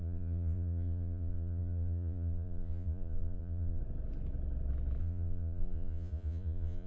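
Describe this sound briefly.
A stationary car's engine idling, heard from inside the cabin as a steady low rumble.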